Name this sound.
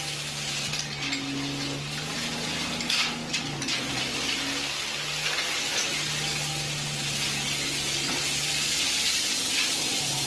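toy bulldozer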